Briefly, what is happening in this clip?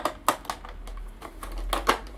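Scattered sharp clicks and light knocks at irregular intervals, with no notes played, as a small keyboard and its cables are handled and connected.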